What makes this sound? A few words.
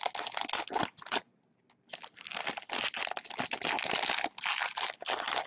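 card pack wrapper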